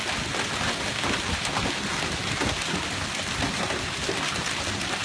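Hail and rain pelting down hard: a steady, dense clatter of many small sharp hits.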